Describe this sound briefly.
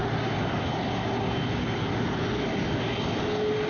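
Airbus A330-200's twin jet engines at taxi power as the airliner rolls past.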